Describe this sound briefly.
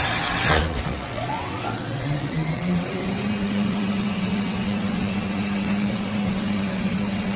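The 12,000 rpm spindle of a 2018 Doosan DNM 4500 CNC vertical machining center running with a steady whine.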